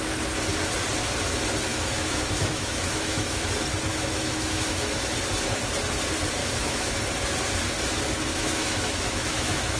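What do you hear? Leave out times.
Gleaner combine running under load while harvesting corn, heard from inside the cab: a steady mechanical din with a constant hum underneath, unchanging throughout.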